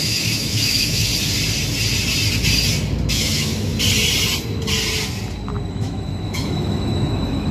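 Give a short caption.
SÜWEX class 429 Stadler FLIRT electric multiple unit running past close by, its wheels and running gear giving a loud rolling hiss that cuts in and out.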